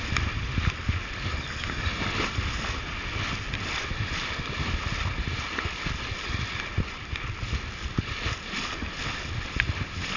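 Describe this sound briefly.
Water rushing and splashing along a sailing yacht's bow as it moves through open sea, with wind rumbling on the microphone and a few sharper splashes here and there.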